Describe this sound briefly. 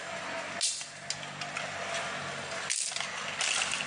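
Dry sticks snapping as they are broken by hand, about ten sharp cracks at irregular intervals, with the rustle of twigs being handled between them.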